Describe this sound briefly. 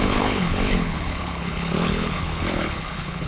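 Yamaha YZ250F four-stroke single-cylinder dirt bike engine revving up and down under hard riding over a rough dirt track, heard through a helmet-mounted camera with wind noise and occasional knocks.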